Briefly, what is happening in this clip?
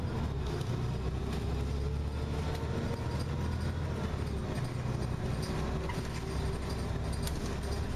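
Inside a Scania OmniCity articulated bus under way: the engine drone and drivetrain whine rise and fall in pitch as the bus accelerates and changes gear, over a heavy road rumble with small cabin rattles.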